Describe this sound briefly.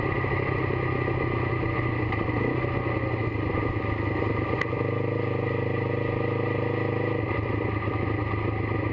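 Kawasaki GPZ 500's parallel-twin engine running at road speed. Its pitch holds level.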